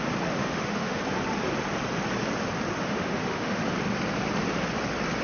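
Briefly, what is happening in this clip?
Steady rush of floodwater running across a road, with a school bus wading through it and pushing up a bow wave.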